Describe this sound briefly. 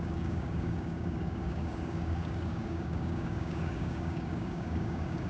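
A steady low motor drone with an even hum, unchanging throughout, and a few faint short high chirps.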